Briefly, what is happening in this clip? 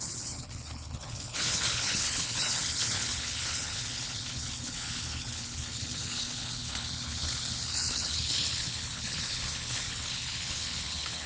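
Sauce-glazed pork shoulder sizzling on a smoker's grill grate.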